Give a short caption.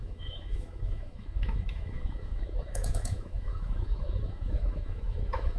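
Sparse, irregular computer keyboard keystrokes and mouse clicks.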